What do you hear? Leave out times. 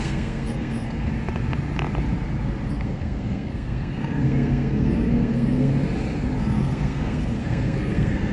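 Slow city traffic heard from inside a car: a steady low engine and road rumble.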